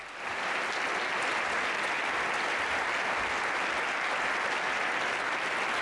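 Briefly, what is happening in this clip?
Lecture audience applauding.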